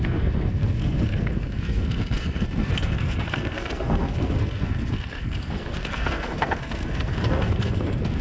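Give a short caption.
Wind rushing over the microphone of a camera on a mountain bike descending a dirt trail, with the tyres rolling over dirt and gravel and the bike rattling.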